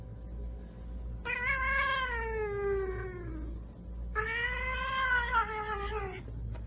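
A cat meowing twice, two long drawn-out meows, the first sliding down in pitch at its end.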